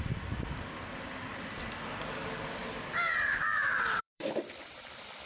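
A crow cawing twice in quick succession, loud, about three seconds in. Low rumbling thumps near the start.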